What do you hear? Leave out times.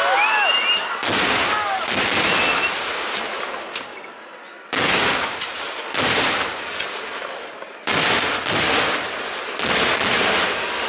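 Kerala temple fireworks (vedikettu) going off in loud sharp bangs, first in clusters with short gaps.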